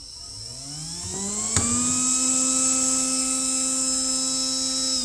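Small heatsink cooling fan of an inverter spinning up with a rising whine, running steadily at speed, then starting to wind down near the end. It has been switched on by the board's temperature sensor being heated. A single click a little before two seconds in.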